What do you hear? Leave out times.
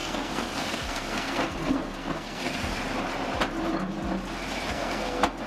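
Tata Hitachi hydraulic excavator running while its bucket smashes and tears through a concrete roof, with broken concrete and debris crashing and clattering down. A steady engine hum runs under repeated sharp cracks.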